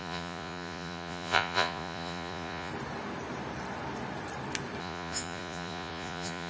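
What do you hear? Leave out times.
Sharp metallic clicks and clinks from a stainless steel watch bracelet and a watch pin tool being handled: scattered single clicks.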